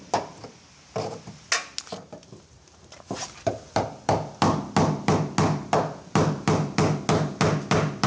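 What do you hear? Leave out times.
Hammer striking a wood-handled chisel to chip Bondo body filler off the steel nose panel of a VW Type 2 bus.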